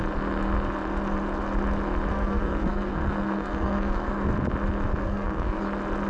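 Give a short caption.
A vehicle's engine running at a steady speed, with scattered knocks and thumps and wind on the microphone.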